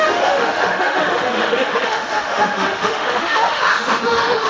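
Audience laughing steadily at a stand-up comedian's punchline.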